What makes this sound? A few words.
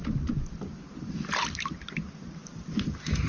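water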